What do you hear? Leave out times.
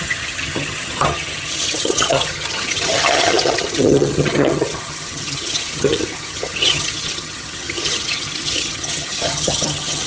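Soapy foam sponges squeezed by hand in a sink of suds: wet squelching and dripping in separate bursts.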